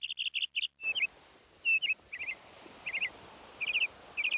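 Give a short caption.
A lovebird chirping in quick runs of high, sharp chirps.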